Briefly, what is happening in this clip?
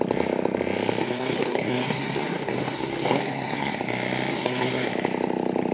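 Two-stroke chainsaw running steadily at low speed.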